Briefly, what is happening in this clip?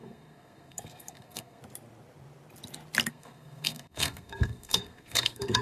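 Hands pressing and kneading a large bowl of clear, watery slime, making a run of wet squelches, pops and crackles.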